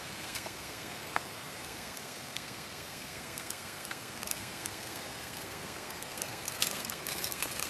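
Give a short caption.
Cow ribs grilling over an open wood fire.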